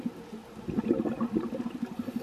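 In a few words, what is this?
scuba bubbles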